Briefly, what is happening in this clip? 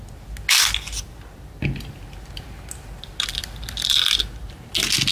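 Small clear plastic compartment case of metal nail-art parts being handled: about six bursts of plastic clatter and small metal parts rattling as the case is opened and tweezers pick through the parts.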